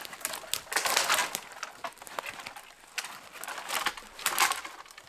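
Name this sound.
hand saw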